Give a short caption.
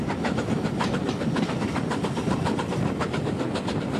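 Steam-hauled train heard from an open coach window: a steady rumble and rapid clatter of the coach wheels on the track, with the locomotive working at the head of the train.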